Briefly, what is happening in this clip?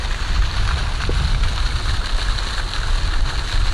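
Wind buffeting an outdoor microphone: an uneven low rumble that swells and drops, over a steady hiss.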